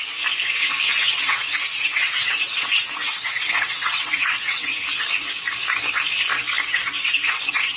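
Chicken pieces sizzling in hot oil in a pan, with many short, irregular crackles, while garlic cloves are scraped over a hand grater above them.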